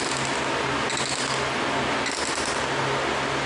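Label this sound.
marker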